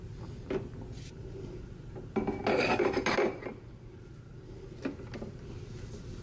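Ceramic mug set down and shifted on a Nespresso coffee machine's drip tray, clattering for about a second near the middle. Single light clicks come before and after it as the machine is handled.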